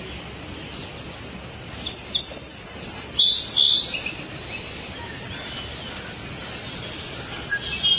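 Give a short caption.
Songbirds singing in short phrases of quick high chirps and trills over a steady background hiss.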